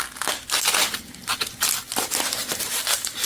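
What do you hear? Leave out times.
Box-cutter blade slicing the tape on a plastic-wrapped foam packing block, with the plastic crinkling as the block is handled.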